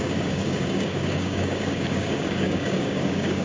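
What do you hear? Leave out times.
Kubota combine harvester running steadily, its diesel engine hum under the clatter of the cutting and threshing machinery.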